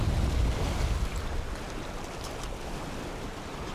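Surf washing against the jetty rocks, with wind rumbling on the microphone, strongest in the first second.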